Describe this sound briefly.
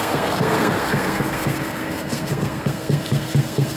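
Tissue paper wet with isopropyl alcohol rubbing over a graphics card heatsink's metal cold plate, wiping off old dried thermal paste.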